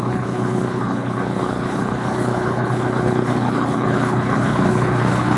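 Walk-behind lawn mower's small engine running at a steady speed as it is pushed across the grass, growing slightly louder as it comes closer.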